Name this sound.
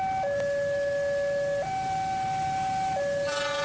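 siren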